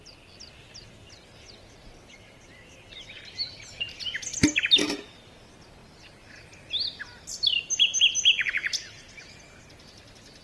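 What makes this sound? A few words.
toy cement mixer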